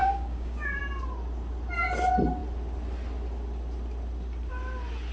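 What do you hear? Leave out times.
Domestic cats meowing: four short meows.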